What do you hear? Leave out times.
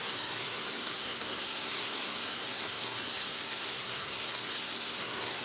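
Electric groundnut shelling machine running steadily: a constant low motor and blower hum under a dense, even rattle of peanuts and shells passing through the sheller.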